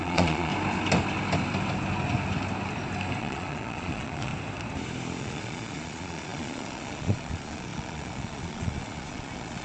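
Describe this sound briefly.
Six-wheel diesel dump truck engines running steadily.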